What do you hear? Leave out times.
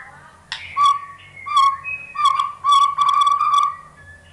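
White-rumped shama singing loudly: clear held whistles alternating with fast down-sweeping notes and sharp clicks, in bursts of phrases separated by short pauses.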